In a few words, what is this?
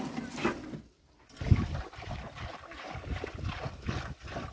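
pouring water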